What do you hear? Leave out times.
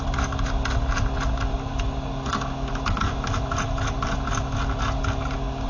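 Many small clicks and taps of a laptop's copper heat-pipe heatsink and fan being handled and seated back onto the motherboard, coming in quick runs, over a steady low hum.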